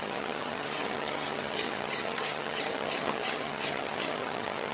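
Ratchet wrench tightening a car battery's cable terminal clamp: about eleven short clicking strokes, roughly three a second, starting about a second in, over a steady background hum.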